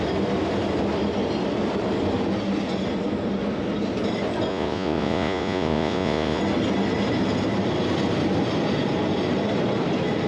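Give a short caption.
Old Kolkata electric tram running along its rails, heard from inside the carriage with the windows open: a steady loud rattle and rumble.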